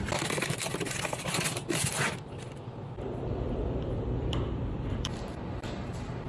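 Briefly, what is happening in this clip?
Light clicks, taps and rustling from hands assembling a metal-mesh rolling cart and handling a caster wheel and its cardboard box.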